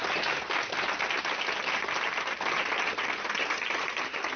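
Audience applauding: many people clapping at once in a room, a steady dense patter.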